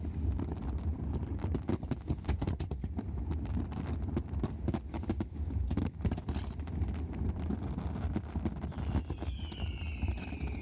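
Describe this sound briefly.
Fireworks display: a dense, continuous barrage of bangs and crackles over a steady low rumble.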